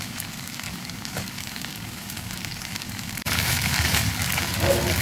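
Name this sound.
frying pan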